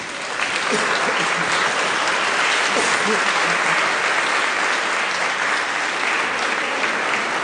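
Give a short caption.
A concert audience applauding, joined by the choir.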